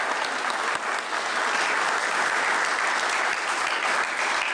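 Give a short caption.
Audience applauding, many hands clapping at once in a steady, even patter.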